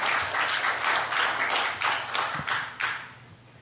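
Congregation applauding, the clapping dying away about three seconds in.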